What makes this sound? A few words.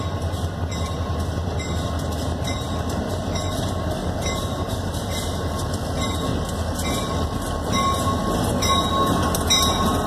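diesel locomotive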